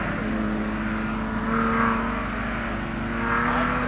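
A classic Porsche 911's flat-six engine is worked hard through a cone slalom, revving and easing off, its pitch climbing toward the end. Short tyre squeals come about one and a half seconds in and again near the end.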